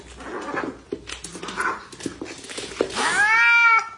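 Two cats fighting: a scuffle of paws and thumps, then about three seconds in one cat gives a loud drawn-out yowl that rises and then holds for about a second.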